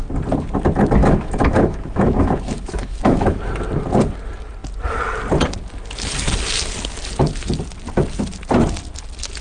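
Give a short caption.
Honda Deauville 650 drive shaft being twisted and pushed by hand against its splines, giving many irregular metallic clunks and knocks as it fails to engage.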